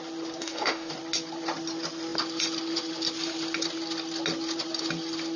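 Indesit IWUC 40851 front-loading washing machine tumbling a wet load during its wash: the drum motor's steady whine with irregular knocks and slaps as the laundry falls inside the turning drum.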